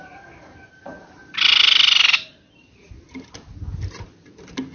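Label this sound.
tit-babbler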